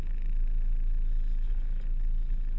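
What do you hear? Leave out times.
Volkswagen T3 Syncro van's engine running low and steady, heard from inside the cab as the van crawls slowly off-road, with occasional light knocks from the body.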